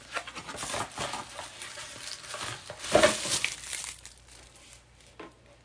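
Plastic wrapping and a cardboard box crinkling and rustling as a drinks tumbler is pulled out of its packaging, loudest a little past the middle and quieter near the end.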